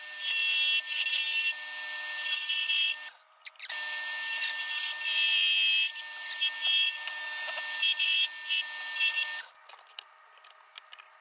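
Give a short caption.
Harbor Freight mini wood lathe running with a steady motor whine while a turning tool cuts a spinning black locust bowl blank, giving repeated bursts of high cutting hiss.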